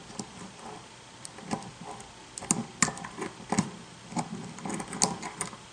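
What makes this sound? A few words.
lock pick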